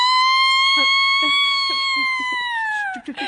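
A woman's long, high-pitched crying wail, held for about three and a half seconds with a slight rise in pitch, then sliding down near the end into a wavering sob.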